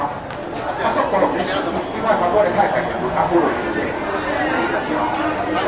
Zuoying District - soundwalk
walking in the Sunset Market, Sony ECM-MS907, Sony Hi-MD MZ-RH1